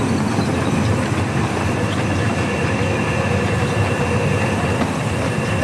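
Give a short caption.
Vertical band saw mill sawing lengthwise through a log: a steady dense noise of the running blade and machine.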